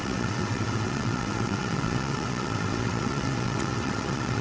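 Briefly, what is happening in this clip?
Steady road noise and engine drone inside the cabin of a moving car: a constant low hum under tyre noise.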